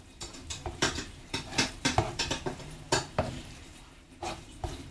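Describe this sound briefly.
Metal cooking utensils clinking and scraping against a pan and dishes in irregular knocks, with two brief breaks.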